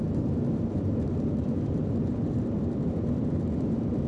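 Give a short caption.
Inside the cabin of an Airbus A319 climbing after takeoff: the jet engines at climb power make a steady, deep drone with a steady hum in it, unchanging throughout.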